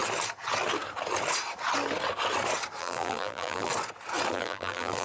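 Metal hand plane taking several long strokes along the edge of a board, each a rough shaving rasp with short gaps between. The cut comes and goes unevenly as the blade rides over the ridges left by the scrub and hogging planes.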